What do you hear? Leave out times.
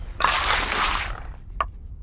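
Wooden hand blocks of prostrating pilgrims knocking and scraping on an asphalt road, with footsteps. Sharp clacks.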